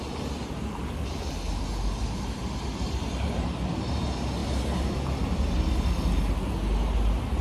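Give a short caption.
Steady rumble of road traffic, gradually growing louder.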